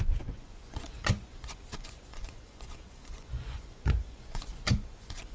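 A stack of glossy Panini Contenders football cards being flipped through by hand, cards sliding and snapping against one another. Scattered soft knocks come through, the loudest right at the start, then about a second in and around four and five seconds in.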